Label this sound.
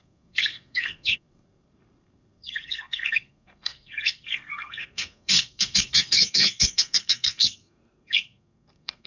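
budgie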